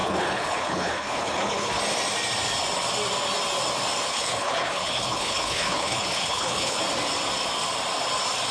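Steady machinery noise: an even hiss with several constant high tones, running without change.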